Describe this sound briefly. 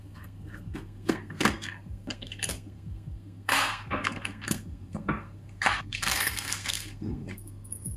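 Small metal PC mounting hardware being handled, a screwdriver and a CPU-cooler mounting bracket among it: a run of sharp clicks and clinks.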